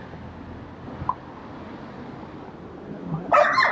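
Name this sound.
dog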